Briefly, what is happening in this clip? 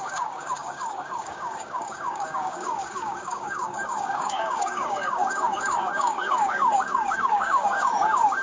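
Police car siren on yelp.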